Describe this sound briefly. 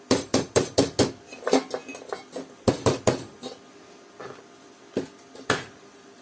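A small hammer tapping the stacked steel E-I laminations of a small transformer core, knocking them in tight so the core will not vibrate.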